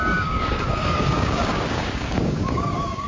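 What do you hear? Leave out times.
Riders screaming as a log flume boat plunges down a big drop, over rushing water and wind buffeting the microphone.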